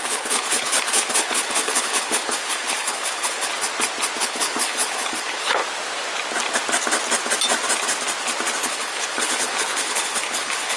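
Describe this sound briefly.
A normal wooden graphite pencil scratching on paper in quick back-and-forth strokes, shading in drawn numbers; quiet.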